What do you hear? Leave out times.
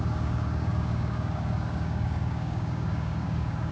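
Steady drone of a small single-engine airplane's engine and propeller heard from inside the cabin in level cruise, loud and unchanging in pitch.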